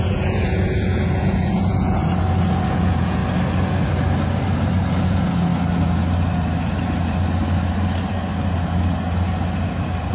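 Two tractors' diesel engines running steadily under load while ploughing, one tractor pulling the other as it draws a five-furrow plough through heavy soil.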